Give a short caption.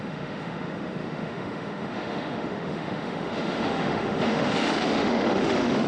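Eight-car R32 subway train approaching and pulling into an underground station.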